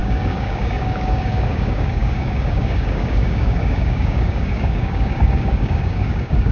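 Steady low rumble of a moving car's road and engine noise, heard from inside the cabin.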